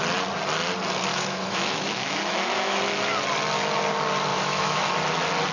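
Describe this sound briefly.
Several demolition derby cars' engines revving hard, over and over, their pitch rising and falling, with occasional bangs of the cars colliding.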